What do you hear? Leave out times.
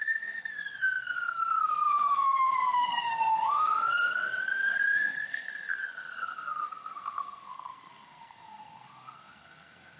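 A faint siren wailing.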